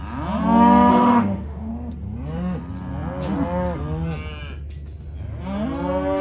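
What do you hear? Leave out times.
Cows and calves bawling over and over in the pens, long mooing calls one after another and often overlapping, while the calves are being sorted off the cows.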